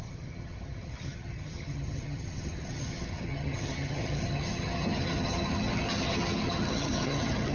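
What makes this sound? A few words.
freight train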